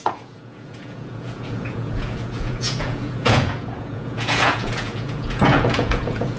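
Kitchen cupboard sounds: a sharp click as a door opens, then scattered knocks and clatter as things are moved about, with a quick run of small clicks near the end.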